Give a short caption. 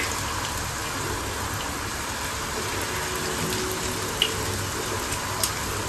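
Egg-and-breadcrumb-coated potato fingers sizzling in hot oil in a frying pan: a steady hiss with scattered small pops.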